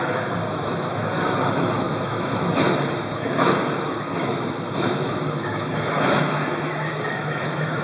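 Harley-Davidson Twin Cam 88 V-twin engine of a Dyna Wide Glide sidecar rig, revved hard again and again, with the revs swelling and dropping every second or so while the rear tyre spins on a smooth concrete floor doing donuts.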